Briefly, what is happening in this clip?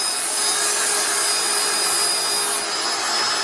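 Electric disc sander running with a razor handle scale pressed against its spinning sanding disc: a steady, gritty grinding over a faint steady motor whine.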